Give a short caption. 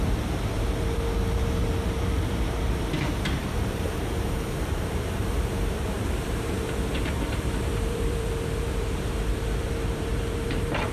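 Johnston VT652 road sweeper running, its suction system giving a loud, steady rush with a steady whine.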